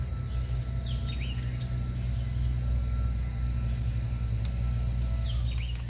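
Pontoon boat's motor running steadily, a low rumble with a faint steady whine over it. A bird chirps twice, about a second in and again near the end.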